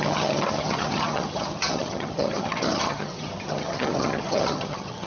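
A steel ladle scraping and clinking against a steel frying pan as pasta is stirred and tossed through a thick sauce, in irregular clatters over a steady low hum.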